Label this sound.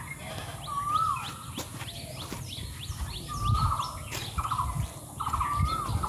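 koel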